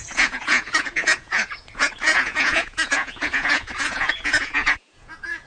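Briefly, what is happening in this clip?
A flock of mallard ducks quacking, many short calls crowding over one another.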